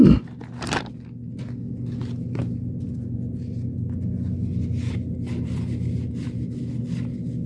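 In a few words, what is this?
card pack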